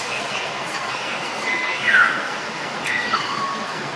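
Outdoor forest ambience with a steady background hiss and a few short, high-pitched animal calls. The loudest is a quick downward chirp about two seconds in, and two more brief calls come just after three seconds.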